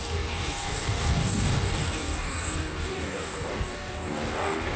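Electric motor and propeller of a small foam RC parkjet in flight: a steady high whine whose tone sweeps down and then rises again near the end as the plane moves across the sky.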